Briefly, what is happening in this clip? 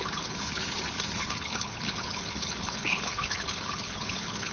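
Mucky brown heating-system water pouring steadily from a copper drain pipe and splashing onto a plastic drain gully grate as the central heating system is drained down.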